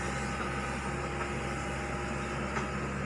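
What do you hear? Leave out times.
Hitachi Zaxis 110 excavator's diesel engine running steadily while the machine stands still.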